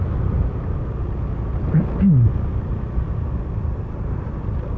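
Honda Supra X125 FI motorcycle riding along at a steady speed: engine and wind rumble on the rider's microphone. About one and a half seconds in, a brief falling tone.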